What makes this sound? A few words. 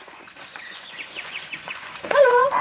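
bird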